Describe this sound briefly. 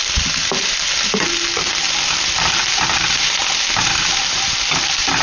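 Diced red onion sizzling in a nonstick skillet on a gas burner as it starts to brown.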